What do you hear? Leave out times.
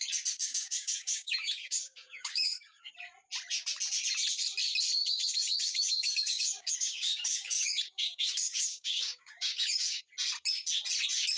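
Lutino Fischer's lovebirds chattering.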